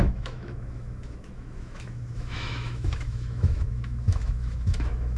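A small wooden attic access door thuds shut. Then footsteps go down a staircase, a soft thud about every half second.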